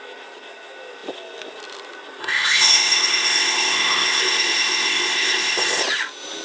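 Metal lathe spindle starting up about two and a half seconds in with a brief rising whine, then running with a steady high-pitched gear whine for about three and a half seconds while a boring bar takes a pass in the chucked part's bore. It is then switched off and winds down quickly.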